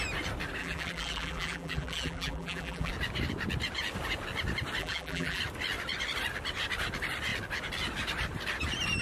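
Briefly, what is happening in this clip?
A flock of black-headed gulls calling constantly, many harsh cries overlapping, with sharp flutters and clicks among them. A steady low rumble runs underneath.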